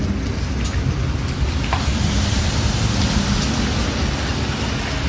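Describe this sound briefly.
Steady low outdoor rumble with a faint hum in it and a light hiss above.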